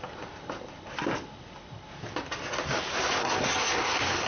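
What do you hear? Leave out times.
Hands rustling and scraping in a moulded polystyrene packing tray while lifting a model train coach out.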